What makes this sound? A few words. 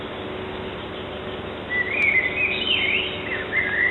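bird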